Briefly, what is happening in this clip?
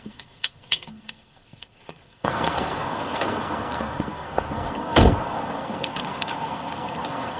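Car door handled from inside: a few clicks and knocks in the quiet cabin.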